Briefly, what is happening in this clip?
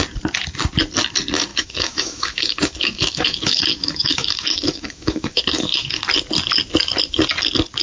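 Close-miked chewing and crunching of yangnyeom (sweet-spicy sauced) fried chicken as meat is bitten off a drumstick, a dense run of quick crackly mouth sounds.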